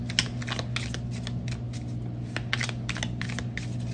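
A deck of round oracle cards being shuffled by hand: a quick, irregular run of small card clicks and flicks.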